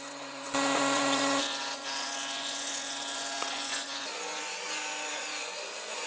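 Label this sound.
power saw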